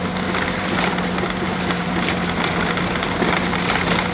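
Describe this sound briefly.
A car driving along a narrow road: a steady engine hum under continuous tyre and road noise, with scattered clicks and rattles throughout.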